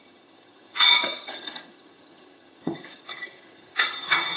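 Stainless steel mixing bowl knocked four times, each clink ringing briefly; the loudest comes about a second in.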